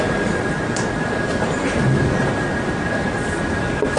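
A sharp tap from play at a tournament chessboard about a second in, with a softer thump near the middle, over a steady hall hum that carries a thin high whine.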